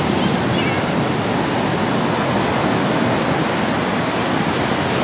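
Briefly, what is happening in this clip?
Ocean surf breaking and washing up the beach as a steady rush, with some wind.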